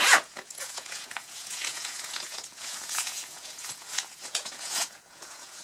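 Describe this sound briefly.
Zippers on Arc'teryx Maka 2 nylon waist packs being pulled open and shut, with the rustle and scrape of the packs' fabric being handled.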